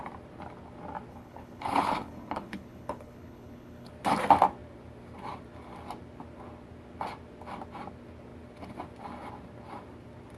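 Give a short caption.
Kittens playing on a tile floor: scattered light clicks, taps and scratches from paws, claws and a round plastic ball-track toy.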